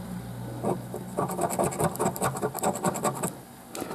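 A coin scraping the latex coating off a £1 National Lottery scratch card, in a quick run of short scraping strokes from about one to three and a half seconds in.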